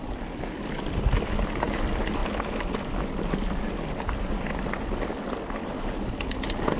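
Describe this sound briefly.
Mountain bike riding a dirt trail: wind rushing over the microphone over a steady rumble from the tyres and bike, rising and falling in loudness.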